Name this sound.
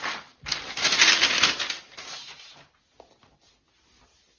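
plastic wrap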